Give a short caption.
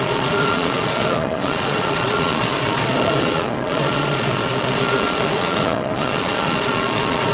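Roland wide-format printer printing sign film.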